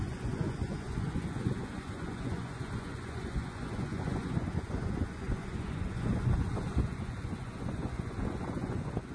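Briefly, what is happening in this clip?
Steady, dense mechanical rumble of a sand making production line running: a sand making machine crushing stone and belt conveyors carrying the material.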